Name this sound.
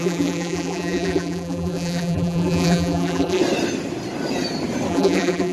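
freight train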